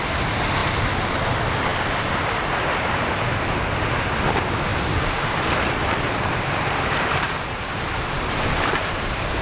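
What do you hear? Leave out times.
Rough surf and breaking waves with wind buffeting the microphone, and outboard engines of boats running through the chop underneath.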